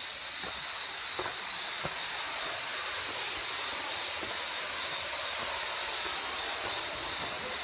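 A steady high-pitched hiss with faint footsteps on a pebble-mosaic path.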